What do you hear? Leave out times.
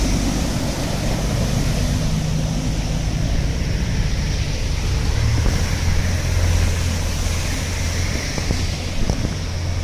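Steady street noise of traffic on a flooded road, with a low rumble of wind on the microphone.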